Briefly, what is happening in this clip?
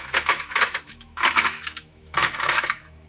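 Irregular small clicks, taps and scraping of plastic and metal as wire connectors are worked loose from a DVD player's circuit board with a thin hand tool.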